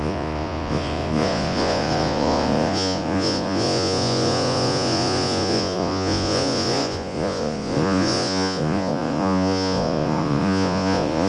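Enduro motorcycle engine revving up and down over and over under load on a steep, rough trail climb, its pitch rising and falling every half second or so.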